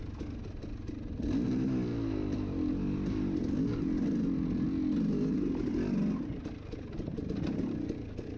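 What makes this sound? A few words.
dirt bike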